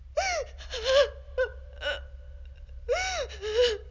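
A woman sobbing: short choked cries and gasping breaths in two bursts, the first under a second in and the second around three seconds in.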